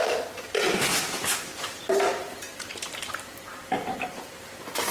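Kitchen utensil clinking against a dish, about five separate knocks roughly a second apart, each with a short ring.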